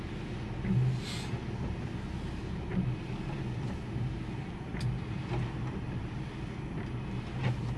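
Truck engine running as the truck creeps forward at low speed, heard from inside the cab, with a short hiss about a second in and a few sharp clicks.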